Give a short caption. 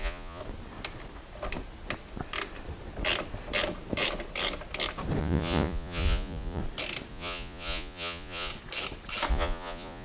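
Ratchet wrench clicking in quick back-and-forth strokes as a nut is loosened and run off.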